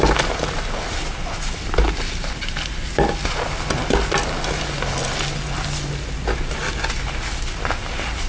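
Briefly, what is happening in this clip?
Dyed gym chalk being crushed and crumbled by hand: dry crunches and sharp snaps with the hiss of powder rubbing between the fingers.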